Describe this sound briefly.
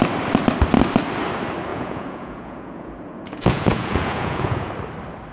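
Senatore Fireworks aerial shells bursting in rapid volleys.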